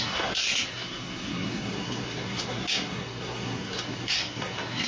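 Handcuffs being closed on a man's wrists: a few short, sharp clicks a second or two apart, over a steady low hum.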